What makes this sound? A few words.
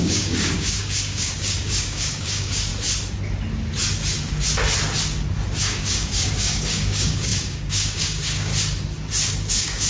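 spray bottle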